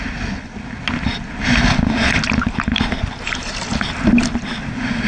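Water sloshing and splashing right at the microphone as a person wades chest-deep and moves an arm through the water, with scattered sharp clicks; the loudest splash comes about four seconds in.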